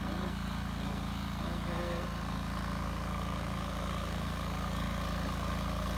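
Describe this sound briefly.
Walk-behind tiller's small engine running steadily under load as its hilling blades throw soil around a tree base.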